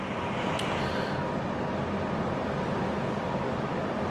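A lighter clicks once, then its flame gives a steady hiss while a cigar is being lit.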